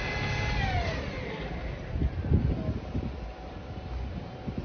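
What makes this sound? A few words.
bus engine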